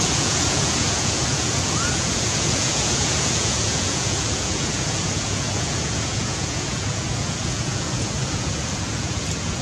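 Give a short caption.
Steady outdoor background hiss.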